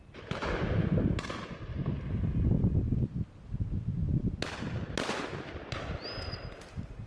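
Shotgun shots on a pheasant shoot: about six bangs at uneven intervals, some loud and some more distant, with two fired close together about four and a half seconds in.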